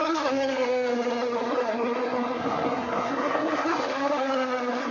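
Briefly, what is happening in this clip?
Oreca 07 LMP2 prototypes with the Gibson 4.2-litre naturally aspirated V8 running at racing speed past the grandstand.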